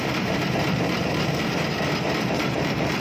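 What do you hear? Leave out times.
A candlenut sieving machine with a deck of steel tube bars starting up on its inverter drive for a test run.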